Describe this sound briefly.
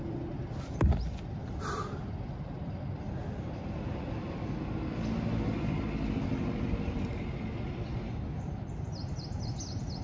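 Steady outdoor background noise.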